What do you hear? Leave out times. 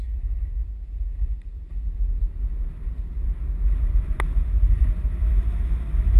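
Wind buffeting an action camera's microphone during a fast downhill run on a groomed ski slope, a heavy rumble with the hiss of sliding over snow.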